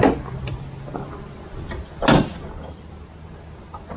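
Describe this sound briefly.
Handling noises: a few sharp knocks.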